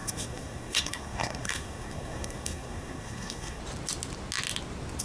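Kitchen knife cutting into a crisp young green mango, a series of short sharp crunches and cracks in two clusters, about half a second in and again about three and a half seconds in.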